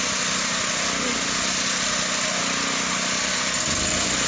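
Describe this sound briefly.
Small engine of paving equipment running steadily.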